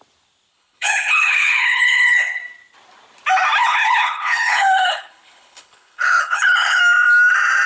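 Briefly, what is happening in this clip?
Roosters crowing one after another.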